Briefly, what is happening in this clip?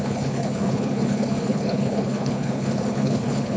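The engine of a 2012 Nova Bus LFS articulated city bus running steadily, heard from inside the passenger cabin, a low drone that neither rises nor falls.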